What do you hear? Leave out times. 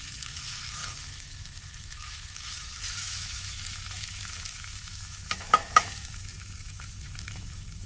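Eggs sizzling in a cast-iron skillet while a utensil stirs and scrapes them around the pan.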